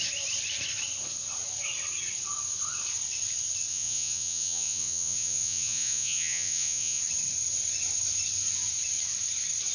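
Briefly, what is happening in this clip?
Steady high-pitched trill of insects, unbroken throughout.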